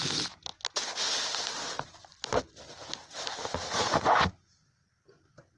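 Phone handling noise: fingers and hand rubbing, scraping and knocking against the phone over its microphone as it is repositioned, in irregular bursts with sharp clicks, giving way about four and a half seconds in to a few faint clicks.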